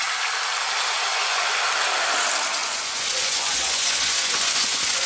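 Marinated chicken strips sizzling in hot oil in a flat frying pan: a steady, even hiss.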